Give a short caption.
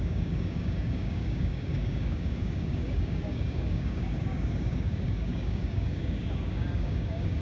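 Steady cabin noise inside an Airbus A319 airliner descending on approach: an even, low rush of airflow and engine noise with no changes.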